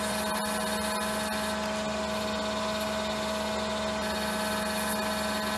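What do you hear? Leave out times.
Nova Galaxi DVR wood lathe running at slow speed.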